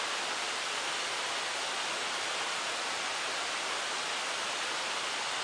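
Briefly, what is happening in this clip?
Steady rush of a mountain stream cascading over rocks.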